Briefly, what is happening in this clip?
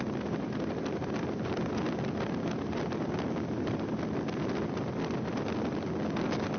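Suzuki Intruder VL800 V-twin running at steady highway speed, its even engine hum under loud, steady wind noise on the microphone.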